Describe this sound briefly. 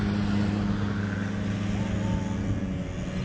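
Small youth ATV engines, 50cc and 90cc quads, running and revving as they ride, the engine note rising and falling with the throttle.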